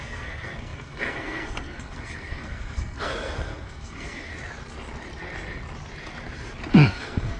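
Mountain biker breathing hard while pedalling uphill, over the steady rolling noise of the bike. About six and a half seconds in there is one loud exhale falling in pitch, then a couple of low knocks.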